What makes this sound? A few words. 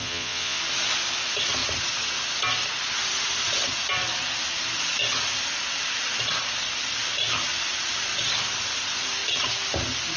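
stir-frying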